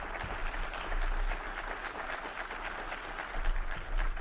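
Large seated audience applauding: a dense, steady clatter of many hands clapping, with a few sharper individual claps near the end.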